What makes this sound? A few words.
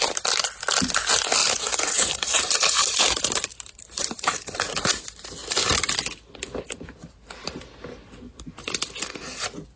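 foil wrapper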